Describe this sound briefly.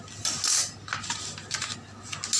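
Large tailoring scissors cutting through stiff chart paper: an irregular run of snips as the blades close along the pattern line.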